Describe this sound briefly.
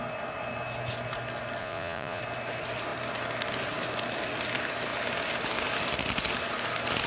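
HO-scale model train running on its track: a steady electric hum.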